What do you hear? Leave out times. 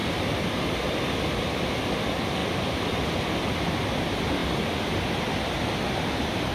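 Rocky mountain brook rushing over boulders, a steady wash of water noise.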